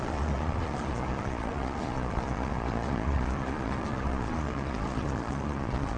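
Steady outdoor city background noise with a low rumble and no distinct events.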